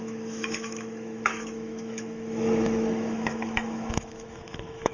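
Plates and a bowl of fried tortilla chips being handled on a counter: scattered clicks, knocks and dish clatter. Under them runs a steady electrical hum that cuts out about four seconds in.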